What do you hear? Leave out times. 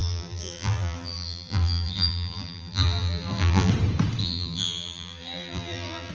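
Basketball game in a gym: a ball bouncing on the hardwood floor, sneakers squeaking and players' voices calling out, all echoing in the large hall.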